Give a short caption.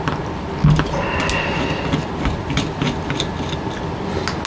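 Light metallic clicks and taps as a glow plug wrench is fitted to and turned on the cylinder head of a Saito FA-90TS four-stroke twin model engine to unscrew a glow plug, and the tool and plug are set down on the mat. It comes as a handful of sharp, separate clicks spread through.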